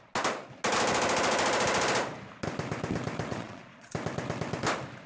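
Automatic rifle fire: a single shot, then a long full-auto burst of about a second and a half. Further rapid shots follow and fade, and a second burst comes about four seconds in.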